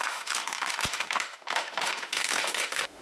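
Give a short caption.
Clear plastic packaging crinkling and crackling as an action figure is worked out of its blister tray.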